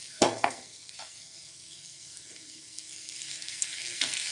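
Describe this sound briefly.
Goat intestine fry in a metal kadai.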